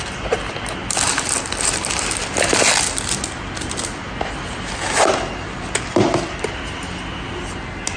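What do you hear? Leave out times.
Unboxing handling sounds: a cardboard lens box and its paper leaflet rustle, with a few sharp knocks and scrapes.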